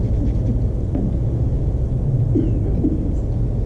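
Steady low rumble, with a couple of faint, brief voice-like sounds about a second in and after two and a half seconds.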